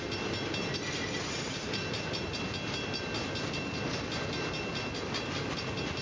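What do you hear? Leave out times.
Freight cars (boxcars, tank cars and covered hoppers) rolling past close by: a steady, loud noise of steel wheels running on the rails, with a regular clickety-clack of wheels over the rail joints.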